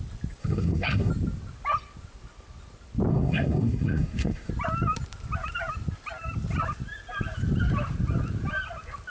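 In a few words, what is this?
hounds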